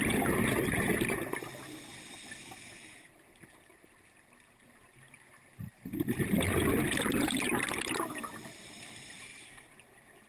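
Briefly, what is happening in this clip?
Scuba diver breathing underwater through a regulator.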